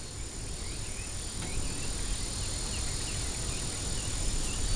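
Outdoor summer ambience: a steady high insect drone and short, repeated bird chirps over a low rumble of wind.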